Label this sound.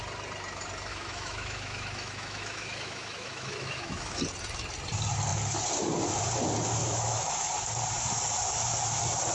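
engine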